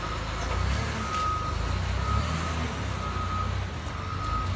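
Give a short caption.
Cat 966K wheel loader's C13 diesel engine running as the machine drives and manoeuvres.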